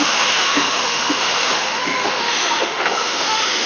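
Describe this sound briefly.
Boatyard work noise: a steady hiss, as from woodworking power tools, with scattered light knocks and clicks.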